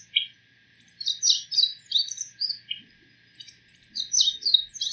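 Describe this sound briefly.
Bull-headed shrike singing a medley of mimicked calls of other birds: high-pitched phrases of quick notes.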